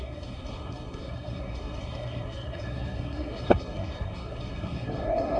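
Horn of an approaching Norfolk Southern diesel freight train sounding in the distance, a chord of steady tones that grows louder from about four and a half seconds in, over a low steady rumble. A single sharp click about three and a half seconds in.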